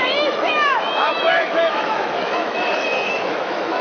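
Loud, high-pitched shouts, most of them in the first two seconds and one drawn out near three seconds in, over a steady murmur of arena crowd noise.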